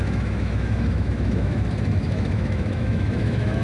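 Military armored vehicles' diesel engines running as the vehicles drive past in a column: a deep, steady rumble.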